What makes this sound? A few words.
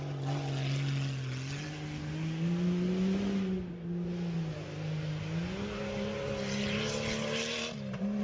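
jeep engine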